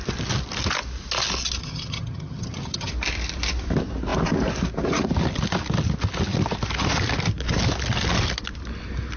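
Hands rummaging through a cardboard box of toiletries: plastic bottles and pill containers knocking together, plastic packaging crinkling and cardboard rustling in a steady run of irregular clicks and rustles.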